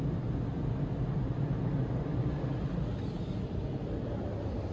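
Overhead dryer blowers of a PDQ Laserwash 4000 touchless car wash gantry running steadily, a low rush of air heard from inside the car's cabin during the air-drying stage.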